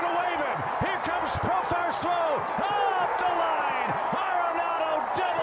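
Stadium crowd noise from a baseball TV broadcast: a steady, dense babble of many voices shouting, with scattered sharp claps, as runners score on a hit.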